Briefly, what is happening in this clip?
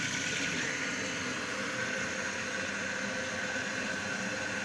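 Kitchen tap turned on, water running steadily into a metal teapot packed with fruit in a stainless-steel sink: an even rush of water with a faint steady high tone in it.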